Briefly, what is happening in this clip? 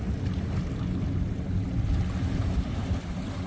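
Wind buffeting the camera microphone on an open seashore: an uneven low rumble that rises and falls in gusts.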